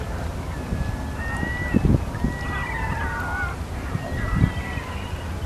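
Gulls calling: several drawn-out, slightly rising calls about a second each, over a steady low rumble. Two low thumps, about one and a half and four seconds in, are the loudest sounds.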